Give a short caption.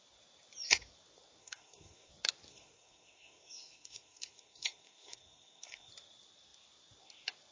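Birds chirping over a steady high-pitched tone, with scattered sharp clicks and knocks from handling a husked coconut.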